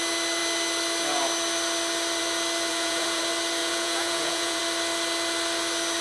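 Vacuum cleaner motor running steadily with a constant high whine, drawing suction through its hose into the bucket lid of an oil-change drain setup.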